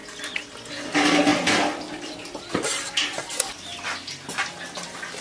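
River snails being scrubbed in a basin of water: water sloshing with the clatter and scrape of shells, loudest about half a second in.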